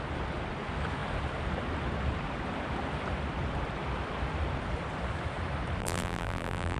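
Steady rush of flowing stream water, with a single brief click about six seconds in.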